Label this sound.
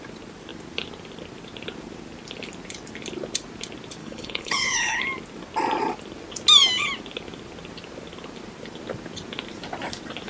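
kitten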